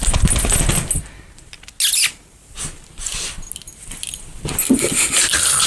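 A long-haired dog moving on bedding with the phone pressed against its fur: irregular rustling and scratchy handling noise, with a short sharp noise about two seconds in.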